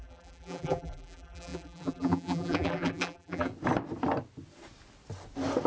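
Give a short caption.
Wooden router-fence pieces being handled and shifted on a workbench: irregular wood-on-wood scraping and rubbing with sharp knocks.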